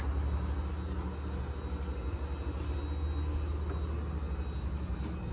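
Steady low hum and rumble of a boat's inverter air-conditioning system running.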